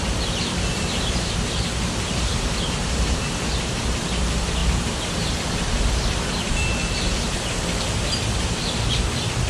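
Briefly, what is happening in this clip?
Small birds chirping over and over, with a few short whistled notes mixed in, over a steady hiss.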